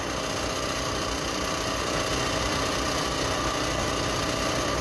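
Steady mechanical hum of running laboratory equipment, a little louder from about one and a half seconds in.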